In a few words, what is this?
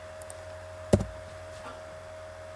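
keyboard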